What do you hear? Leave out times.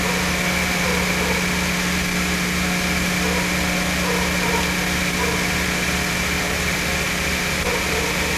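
Steady, unchanging mechanical hum over a constant hiss, with a low pulsing drone and a faint high whine held throughout.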